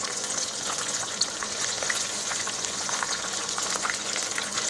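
Crumb-coated paneer pieces deep-frying in hot oil: a steady sizzle full of small crackles and pops. The sound breaks off for an instant near the end.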